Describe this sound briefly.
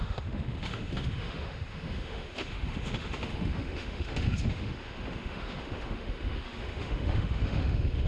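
Mountain bike riding down rocky singletrack: wind rushing over the microphone with tyre rumble over slickrock and dirt, and scattered clicks and rattles from the bike.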